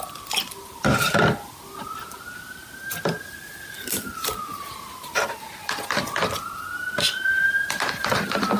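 Slime being stirred in a container: scattered clicks and knocks, the loudest two close together about a second in. Behind it a faint siren slowly rises and falls, about two full cycles.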